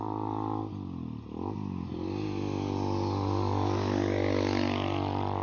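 Motorcycle engine passing on the road, its pitch dipping and then climbing again about one and a half seconds in, over a steady engine hum. It gets louder as it goes by.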